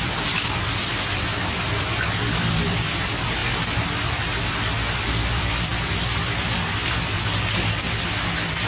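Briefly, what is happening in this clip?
Steady rain falling, an even hiss with many small, irregular drop ticks.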